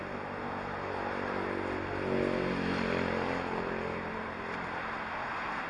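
Road traffic passing close by, with one motor vehicle's engine swelling up and fading away over a couple of seconds near the middle, over a steady traffic hiss.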